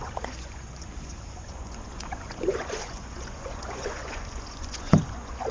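Kayak paddling: the double-bladed paddle dipping and splashing, with water dripping off the blades and small knocks. One louder thump comes about four and a half seconds in.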